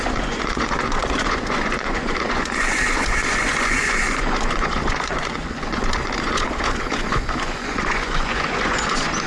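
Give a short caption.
Mountain bike ridden over rough ground: the frame and parts rattle and click over the bumps along with tyre noise.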